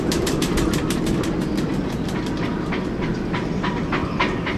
workum, het zool: marina, berth h - the city, the country & me: marina, aboard a sailing yacht
stormy night (force 7-8), the wind is flapping the tarp
the city, the country & me: july 20, 2008